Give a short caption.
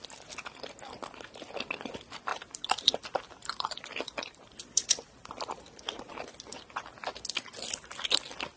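Close-miked chewing of raw salmon sashimi: constant irregular mouth clicks and smacks as the soft fish is bitten and chewed.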